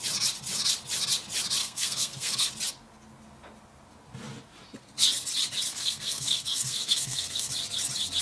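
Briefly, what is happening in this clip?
A kitchen knife's steel blade ground back and forth on a wet whetstone in fast, even strokes.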